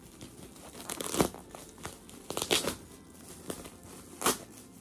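Gift packaging crinkling as it is unwrapped by hand, in several short rustling bursts, the loudest a little over a second in.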